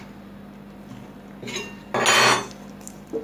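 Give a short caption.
Kitchen utensils and dishes being handled.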